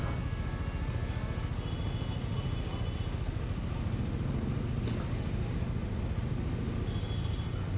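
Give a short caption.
Motorcycle and scooter engines idling steadily in a fuel-pump queue.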